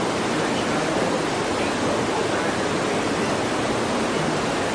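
A steady, even hiss with nothing else over it.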